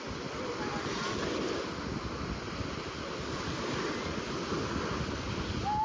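Small sea waves breaking and washing up the sand, with wind buffeting the microphone. A brief high cry rises and falls near the end.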